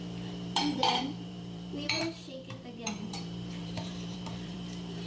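A metal spoon clinking and scraping against an opened tin can and a ceramic bowl as condensed milk is scraped out and stirred in. The loudest knocks and scrapes come in the first three and a half seconds, with a lighter one about four seconds in, over a steady hum.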